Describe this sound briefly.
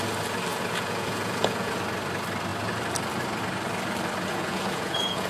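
A vehicle engine idling, a steady low hum.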